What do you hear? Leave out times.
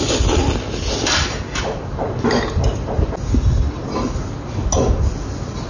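Eating noodles close to the microphone.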